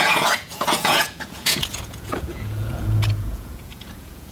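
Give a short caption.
Hands working a plastic camera bracket, cable and gaffer tape on the back of a mower seat: scattered clicks and knocks of plastic.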